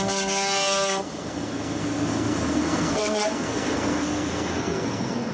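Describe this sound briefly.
Heavy trucks driving past in convoy, their diesel engines giving a steady low drone.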